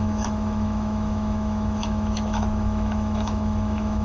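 Steady low electrical hum with about five faint, short computer mouse clicks scattered through.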